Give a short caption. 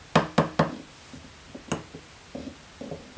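Light knocks and taps of hand-tool work on a Japanese plane's wooden body.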